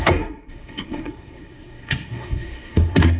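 Tesla Model S rear-facing jump seats being raised and latched into place: a series of about four sharp clunks and clicks, the loudest about two and a half seconds in.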